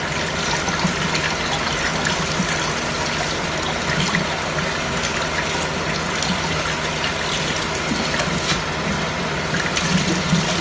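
Tap water running steadily into a kitchen sink, shut off near the end.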